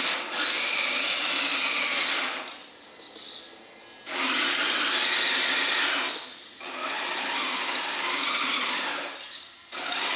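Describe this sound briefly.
Electric drive motors and geared drivetrain of a six-track RC crawler truck whining as it drives on concrete, with no engine-sound kit running. It stops and starts several times, and the whine rises and falls in pitch with the throttle.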